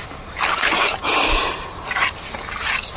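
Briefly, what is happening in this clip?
Steady high-pitched insect drone, with a few soft scuffs and rustles of footsteps.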